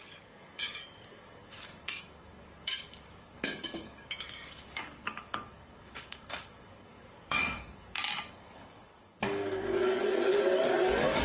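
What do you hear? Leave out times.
Hammer blows and metal clinks from hand forging work on steel.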